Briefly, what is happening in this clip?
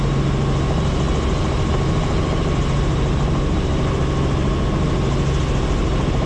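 Helicopter in flight: steady turbine and rotor noise with a constant low hum and a thin higher tone, unchanging throughout.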